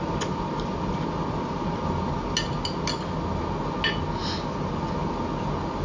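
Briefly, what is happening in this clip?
Cutlery clinking against a plate during a meal: two single clinks early.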